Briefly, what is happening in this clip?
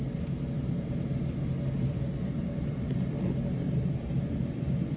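Boeing 767-300 cabin noise while taxiing: a steady low rumble and hum from the engines and airframe, heard from a window seat over the wing.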